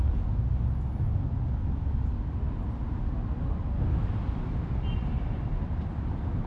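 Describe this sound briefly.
Steady road traffic on a busy city avenue.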